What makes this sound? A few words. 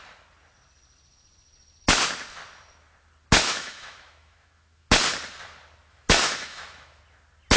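revolver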